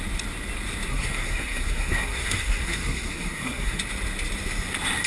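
Steady low rumble of an offshore party boat at sea, with wind on the microphone and a few faint clicks.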